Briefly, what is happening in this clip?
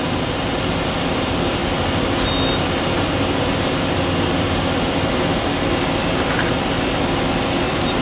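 Spindle of a 2001 Okuma MA-50HB horizontal machining center, with a CAT-50 tool holder in it, running unloaded at high speed, commanded to 6,000 rpm.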